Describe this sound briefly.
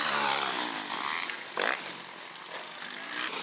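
Dirt bike engines on a motocross track, revving with the pitch rising and falling under the throttle.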